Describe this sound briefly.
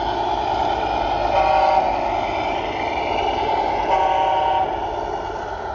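Tamiya Scania R620 radio-controlled truck running on asphalt, with a steady mechanical drive noise.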